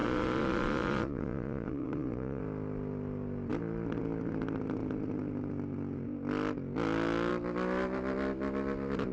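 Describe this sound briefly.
Honda Africa Twin 1100's parallel-twin engine under hard acceleration. It revs up again and again, with a brief dip in pitch at each upshift.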